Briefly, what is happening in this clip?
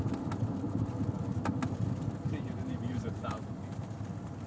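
Cessna 172's piston engine and propeller running at low power in the cockpit on short final.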